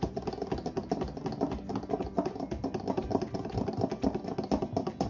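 Thick akara bean batter being whisked by hand in a glass bowl: rapid, regular clicking and slapping strokes of the utensil through the paste against the glass, beating air in so the batter rises and turns fluffy.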